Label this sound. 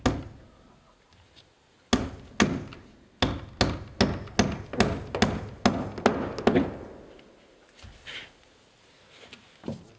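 hammer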